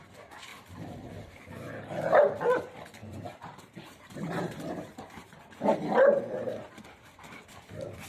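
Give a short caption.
Dogs barking in rough play between a St Bernard and a Rottweiler, in scattered bouts.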